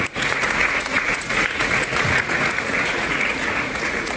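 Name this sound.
applause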